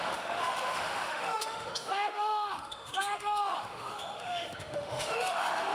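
Live basketball game in a gym: the ball bouncing on the hardwood court, with a run of short sneaker squeaks between about two and four seconds in, over a steady murmur of crowd and player voices.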